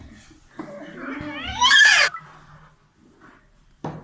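A short, loud high-pitched vocal cry about two seconds in, rising in pitch and then falling away.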